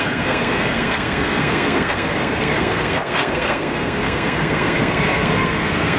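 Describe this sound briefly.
Grain train's steel-wheeled hopper wagons rolling past at speed: a loud, steady rumble and clatter of wheels on rail, with a high-pitched squeal from the wheels running through it.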